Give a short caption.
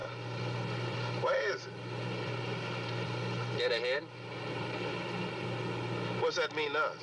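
Motor cruiser's engines running with a steady low drone.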